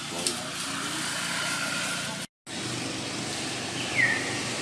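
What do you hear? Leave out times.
Outdoor ambience with a steady low background hum.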